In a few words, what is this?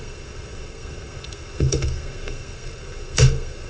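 lock pick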